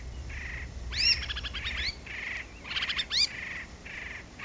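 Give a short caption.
Formosan laughing thrush (white-whiskered laughingthrush) calling.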